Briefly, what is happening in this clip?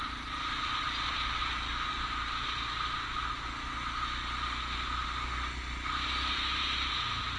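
Motorcycle engine running at low road speed, its pitch stepping up and down, with road and wind noise.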